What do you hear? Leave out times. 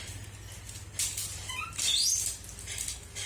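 Baby monkey squeaking in short high calls.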